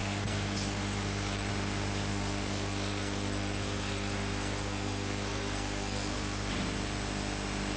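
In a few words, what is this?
mains hum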